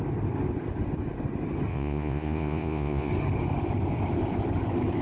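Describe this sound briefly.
TCDD DE24000-class diesel-electric locomotive hauling a freight train past.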